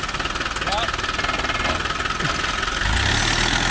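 Land Rover Discovery 4x4's engine idling, then rising sharply in level about three seconds in as the vehicle pulls forward on the dirt track.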